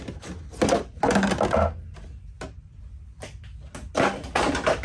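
Civivi Badlands Vagabond folding knife cutting into a metal can: sharp cracking and crinkling clicks in several clusters, the loudest just under four and a half seconds in.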